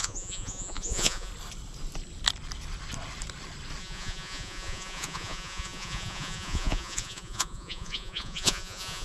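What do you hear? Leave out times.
Sharp clicks and taps of a baitcasting rod and reel being handled while casting and retrieving, about ten of them at irregular intervals, over a steady low outdoor rumble.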